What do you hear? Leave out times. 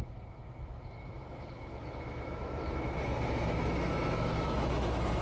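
GBRf Class 60 diesel-electric locomotive hauling a train of hopper wagons approaches and passes.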